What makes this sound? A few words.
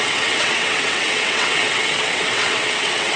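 background noise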